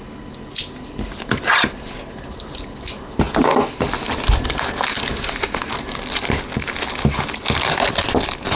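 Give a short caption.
Tearing and crinkling as a wrapped mini box of foil trading-card packs is torn open by hand and the packs are pulled out.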